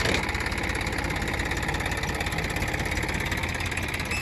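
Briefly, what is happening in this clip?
An engine running.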